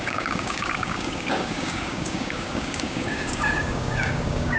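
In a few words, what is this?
turkey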